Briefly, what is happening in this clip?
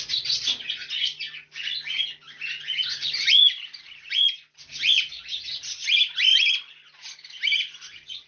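Cockatiels chirping and squawking almost without pause.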